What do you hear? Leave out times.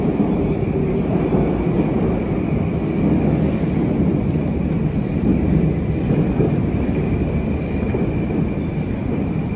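Moscow metro train rumbling through the station.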